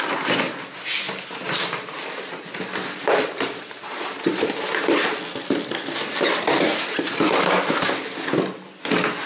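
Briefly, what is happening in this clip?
Cardboard packaging being handled and opened: irregular rustling and scraping of box flaps, with clicks and clinks of the chrome shower fittings against the box.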